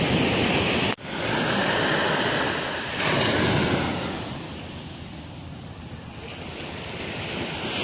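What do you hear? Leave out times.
Small surf washing onto a sandy beach, with wind on the microphone.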